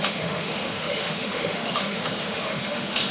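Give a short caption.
Vegetables being stir-fried in a wok over a gas flame, a steady hum and hiss. A wooden spatula knocks lightly against the wok a few times.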